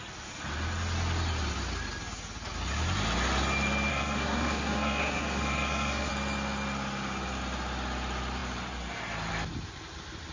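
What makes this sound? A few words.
crane engine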